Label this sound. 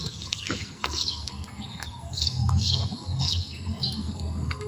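bird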